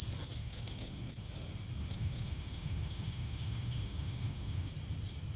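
Field cricket chirping close by, about four sharp high chirps a second, falling silent about two and a half seconds in while fainter crickets keep chirping steadily.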